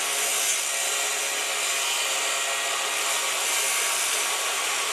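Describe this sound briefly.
Cutoff wheel cutting through the spot welds in the sheet steel of a 1935 Ford truck firewall.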